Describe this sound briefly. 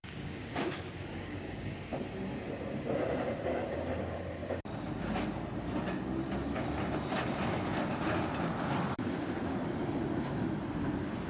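Vintage electric tram running on street track, close by: a steady rumble of steel wheels on the rails with a traction-motor hum.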